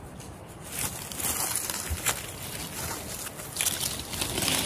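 Gloved hands rustling and scraping through moss and forest-floor litter while working a matsutake mushroom loose from the ground, with a few small sharp clicks among the rustling.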